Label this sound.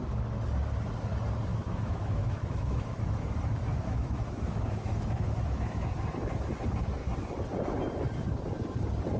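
wind noise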